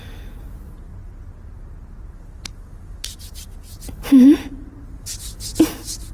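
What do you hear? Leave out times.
A woman's sleepy sighs as she wakes.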